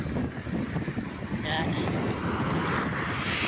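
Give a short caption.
Wind buffeting the microphone of a handlebar-mounted camera on a moving bicycle, a dense steady rumble.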